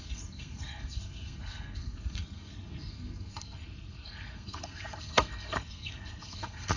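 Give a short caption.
Garden ambience with birds chirping and a low steady rumble, broken by a handful of sharp clicks and taps from toy trucks being handled on a wooden deck, including the plastic rear door of a toy container trailer.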